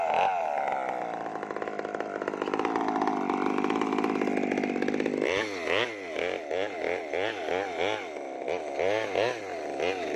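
Mini two-stroke Maestro chainsaw running at high revs as it rips lengthwise through a sengon log. About five and a half seconds in, the engine speed begins rising and falling about twice a second.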